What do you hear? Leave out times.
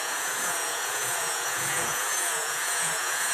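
Handheld angle grinder grinding steel, a steady high motor whine that wavers slightly in pitch over the hiss of the disc on the metal. This is the finishing grind of a steel cutter jaw.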